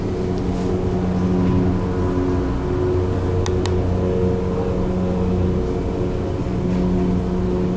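Steady low mechanical hum of room noise, with two sharp clicks in quick succession a little before halfway through.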